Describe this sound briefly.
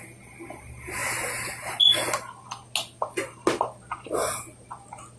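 A toddler drinking smoothie from a plastic cup: a few short breaths between sips.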